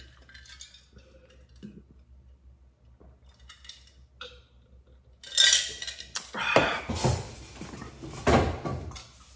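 About five seconds of near quiet with faint small ticks, then a run of loud clattering knocks and clinks: a stainless steel tumbler set down on a countertop among them.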